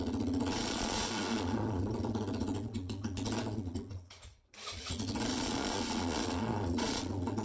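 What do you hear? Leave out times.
Suzuki Van Van's single-cylinder four-stroke engine running through a full Black Widow exhaust with no silencer, a straight pipe, on which it runs poorly.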